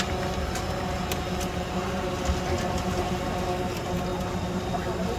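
A steady mechanical hum, like an idling engine, with a few faint sharp clicks over it.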